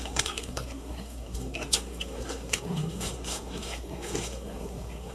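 Close-up chewing and biting sounds of a person eating, an irregular run of short clicks and smacks.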